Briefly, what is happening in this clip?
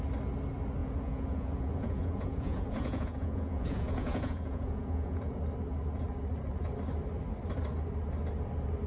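Scania N270UD double-decker bus's nine-litre five-cylinder diesel running under way, heard inside on the upper deck: a steady heavy low rumble with road noise.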